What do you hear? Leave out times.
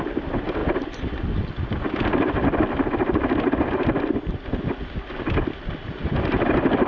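Small e-bike riding over a bumpy gravel road: tyres crunching and frequent quick rattles from the bumps, with wind buffeting the microphone.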